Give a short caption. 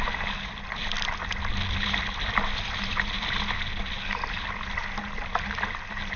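Choppy water splashing and sloshing around a kayak, with wind rumbling on the action camera's microphone.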